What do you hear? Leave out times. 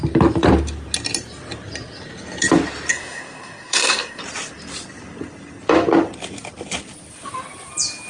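A few sharp knocks and clicks as the painted blower housing and its parts are handled on a wooden workbench.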